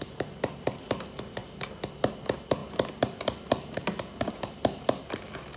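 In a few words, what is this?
baking soda container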